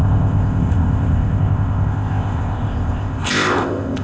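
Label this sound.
fishing rod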